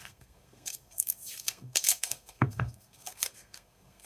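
Blue masking tape pulled off its roll in a run of short crackling rips, the loudest about two seconds in, with a dull knock on the table just after.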